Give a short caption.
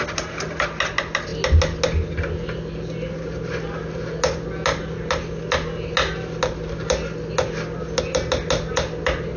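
Red plastic measuring cup tapped again and again on the rim of a stainless steel mixing bowl to shake the last milk out.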